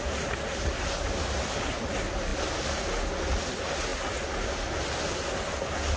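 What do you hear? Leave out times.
Small boat under way: a steady engine hum with water rushing along the hull and wind buffeting the microphone in low gusts.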